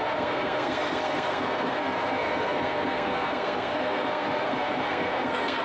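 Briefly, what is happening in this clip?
A fishing trawler's machinery running steadily on deck.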